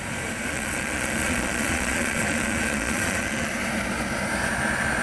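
Diesel-fired forced-air space heater running: its fan and burner make a steady rushing noise with a low hum and a faint high whine.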